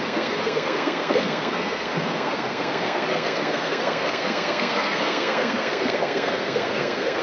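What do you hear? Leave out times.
Shallow creek water running over a rocky riffle: a steady, even rush of flowing water.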